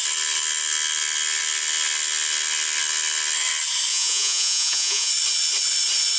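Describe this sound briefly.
Sieg X2.7 mini mill running.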